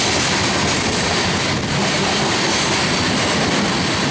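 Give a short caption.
Loaded coal hopper cars rolling past on curved track: a steady rumble of steel wheels on rail with clickety-clack, and brief faint high wheel squeals a couple of times.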